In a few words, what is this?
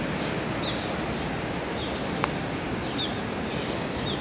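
birds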